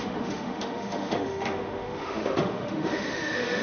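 A few light metallic clicks and taps on the aircraft's aluminium fuselage structure, then about three seconds in a power tool starts with a steady high whine and hiss.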